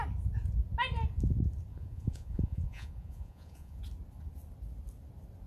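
A hound dog giving two short high-pitched yips, one right at the start and one about a second in that falls in pitch.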